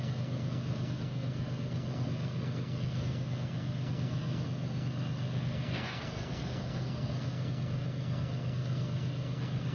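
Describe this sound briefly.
Diesel-electric freight locomotives running as they come up close, a loud steady deep engine drone.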